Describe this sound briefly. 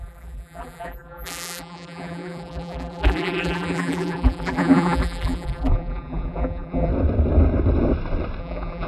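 Mountain-bike tyres rolling over dirt trails and jumps, with indistinct voices.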